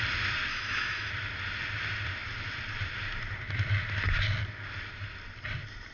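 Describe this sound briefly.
Downhill skis scraping and hissing over packed and chopped snow on a continuous run, with a low rumble underneath.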